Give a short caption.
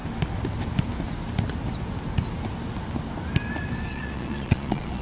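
Soccer ball being kicked up repeatedly in keep-ups.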